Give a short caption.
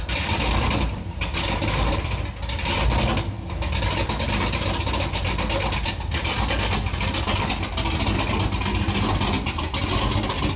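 Chevrolet Corvette V8 fitted with a BTR Stage 4 camshaft running at a loud, uneven idle.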